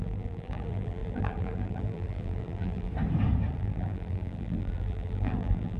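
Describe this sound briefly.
Steady low machinery rumble that rises and falls unevenly.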